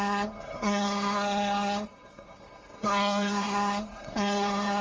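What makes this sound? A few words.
air horn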